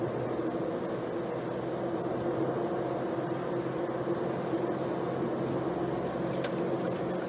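Inside a moving car's cabin at cruising speed: a steady drone of engine and road noise, with one short click near the end.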